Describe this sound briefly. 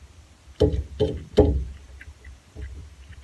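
Sounds of a person eating by hand at a table: irregular low thumps and knocks.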